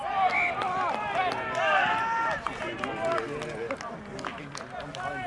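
Several people shouting and calling out at once during a rugby match, loudest and most crowded in the first half, then thinning to scattered calls. Sharp clap- or knock-like sounds are scattered throughout.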